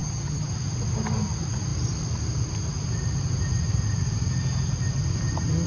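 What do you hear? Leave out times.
A steady, high-pitched insect chorus of crickets or cicadas over a low, steady rumble.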